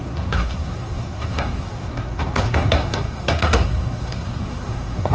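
Computer keyboard typing: faint, irregular keystrokes, some in quick runs of two or three.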